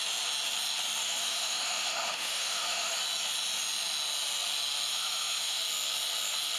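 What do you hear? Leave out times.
Electric angle grinder cutting a steel plate, its disc held in steady contact with the metal. A continuous whine and hiss with no let-up.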